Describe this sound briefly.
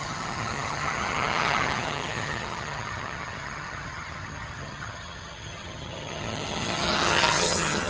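Road traffic.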